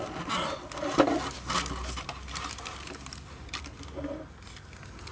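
Clear plastic packaging bag crinkling, with irregular small clicks and taps, as a ring light is lifted out of it and handled; busiest in the first couple of seconds, then sparser.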